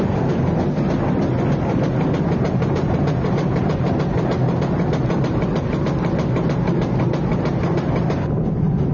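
Working windmill's grain-milling machinery running: a steady rumble with a rapid, even clatter. Near the end the clatter drops away, leaving the rumble.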